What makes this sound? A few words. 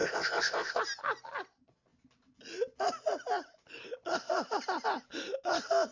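laughter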